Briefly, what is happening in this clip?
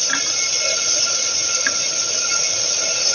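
Garlic pieces sizzling in hot oil in a pan: a soft, steady hiss that slowly grows louder, with a few small pops.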